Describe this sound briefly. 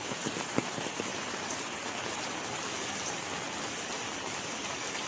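Steady rain falling on wet stone paving.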